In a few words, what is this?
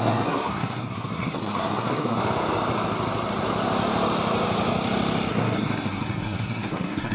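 motorcycle engine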